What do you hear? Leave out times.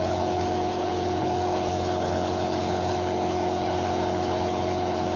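Air compressor for a finish spray gun running steadily.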